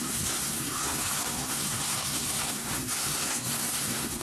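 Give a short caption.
Thin plastic produce bags crinkling and rustling as they are handled and stuffed into a cardboard toilet-paper tube: a faint, irregular run of small crackles.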